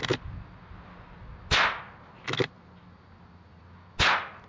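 Two shots from a Marlin 25N bolt-action .22 rimfire rifle, sharp cracks about two and a half seconds apart, each with a short fading echo. Between them come quieter clicks of the bolt being worked to chamber the next round.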